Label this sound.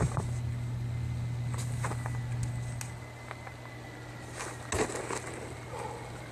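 stone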